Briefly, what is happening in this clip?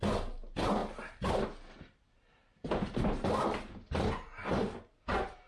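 Repeated knocks and clatter of an inflatable PVC boat's floor panels and seat bench being pressed on and shifted into place, with two short pauses.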